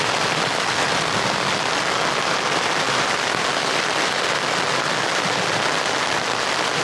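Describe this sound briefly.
Heavy rain pouring down steadily, a constant even hiss of rainfall.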